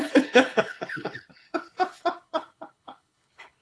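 Men laughing hard in short rhythmic bursts that thin out and fade towards the end.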